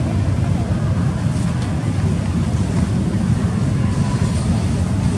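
Steady low rumble of background noise with a faint hiss above it, without any distinct animal calls.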